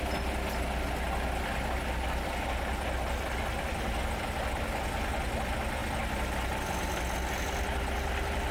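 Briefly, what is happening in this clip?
Heavy diesel engine running steadily at idle.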